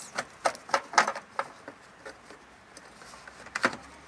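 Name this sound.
hand tool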